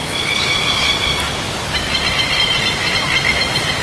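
A high-pitched, steady trilling animal call in the background, held for about two seconds and then again for about two more at a slightly different pitch.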